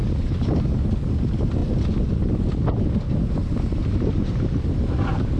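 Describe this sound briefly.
Steady wind noise on the microphone over the low rumble of a mountain bike's tyres rolling fast on a grassy track, with a few brief knocks from bumps.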